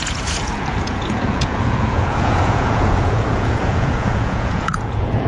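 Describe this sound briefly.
Lake water lapping and sloshing against a concrete shoreline under a steady low rumble of wind on the microphone.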